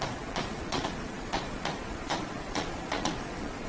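Stylus tapping on the glass of an interactive touchscreen whiteboard while handwriting: about a dozen sharp, irregularly spaced taps as each stroke touches down.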